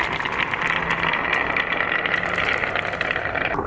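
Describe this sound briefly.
Many marbles rolling and clattering down carved wooden zigzag marble-run tracks: a continuous rattle of rapid small clicks as they knock against the wooden walls and each other. The sound changes abruptly a few times.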